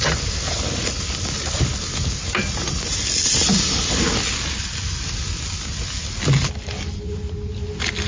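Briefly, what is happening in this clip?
Steak sizzling on a Weber Q1200 propane grill, with metal tongs clicking against the grate.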